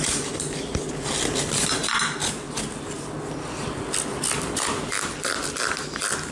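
A knife sawing back and forth through the crisp baked crust of a panettone-shaped empada in its paper mould, a series of short dry scraping strokes. The strokes are sparse at first and come about three a second from around the middle on.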